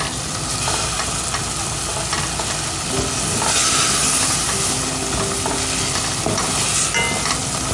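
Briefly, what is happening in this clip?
Onion, garlic, chillies and ground spices sizzling in oil in an aluminium pot while a spatula stirs and scrapes them, the spices being fried down.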